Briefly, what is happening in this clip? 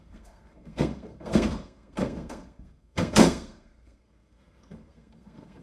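Knocks and bangs from a metal-framed reptile rack loaded with plastic tubs being handled and shifted.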